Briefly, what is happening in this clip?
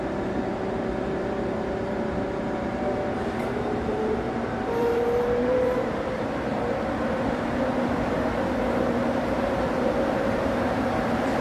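KTX-I high-speed train's power car at the platform giving off a steady electrical hum and whine made of several held tones.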